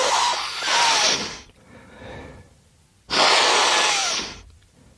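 Two loud, long slurping sips of apple-infused whiskey close to the microphone. The first is already under way and stops before the two-second mark. The second starts after about three seconds.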